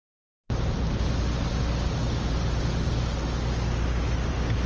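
Silent for the first moment, then from under a second in a small passenger ferry's engine drones steadily with a low hum, mixed with wind and water noise as the boat runs across the bay.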